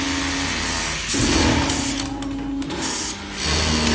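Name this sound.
sewing machine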